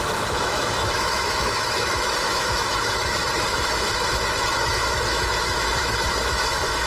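Small cascade in a brook pouring into a pool: a steady, even rush of water with no break.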